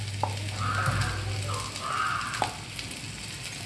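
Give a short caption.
Oil sizzling in a non-stick kadhai as roasted sweet corn kernels are tipped in and stirred with a wooden spatula.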